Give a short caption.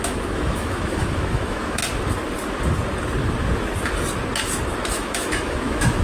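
A steel spoon clinking and scraping against a stainless steel thali tray while mixing rice and curry.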